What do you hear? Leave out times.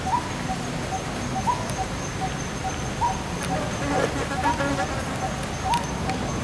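Insects calling in the background.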